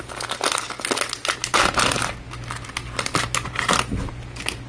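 Foil wrapper of a 2008-09 SkyBox basketball card pack crinkling and tearing as it is ripped open and the cards pulled out. The irregular crackles stop a little before the end.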